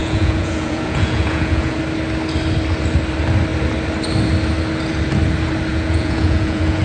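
Indoor basketball court ambience: a steady mechanical hum, with brief scattered squeaks and thuds from players and ball on the wooden court.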